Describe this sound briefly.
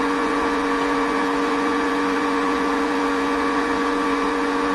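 Steady electrical hum made of several fixed tones over a faint hiss, unchanging throughout.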